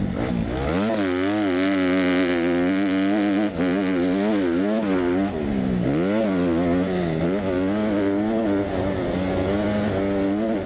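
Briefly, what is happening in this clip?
Motocross bike engine under hard riding, its pitch climbing and dropping again and again as the throttle is opened and shut and the gears change.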